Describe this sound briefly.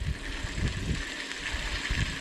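Mountain bike on the move along a dirt road: a steady hiss and crunch of the tyres over the surface, with wind buffeting the microphone in irregular low thumps and faint rattling clicks from the bike.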